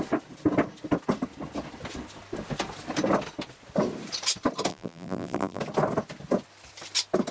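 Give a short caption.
Steel bar clamps rattling and clicking as their sliding jaws are moved into place and their screw handles turned, clamping together freshly glued plywood leg pieces. Irregular short clicks, scrapes and knocks, some in quick clusters.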